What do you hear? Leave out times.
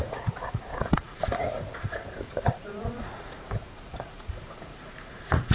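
Irregular clicks, knocks and scratchy rustles from a camera hanging on a cat's collar as the cat moves.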